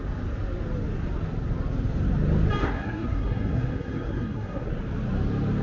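Busy street ambience of crowd chatter and low traffic rumble, with a short vehicle horn toot about halfway through.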